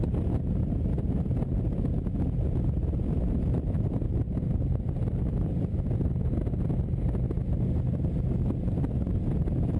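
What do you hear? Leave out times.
Wind rushing over the microphone of a motorcycle cruising at road speed, with the Indian motorcycle's V-twin engine running steadily beneath it as a low, even rumble.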